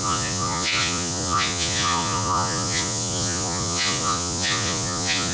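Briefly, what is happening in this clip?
Kitchen knife cutting through set, steamed egg white on a stainless steel plate, the blade clicking sharply against the metal a handful of times at uneven intervals.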